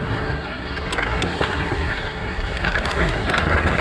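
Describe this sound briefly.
Mountain bike ridden over a dirt singletrack: knobby tyres rolling and crunching on dirt and loose stones, with the bike clattering and knocking over bumps and wind buffeting the microphone.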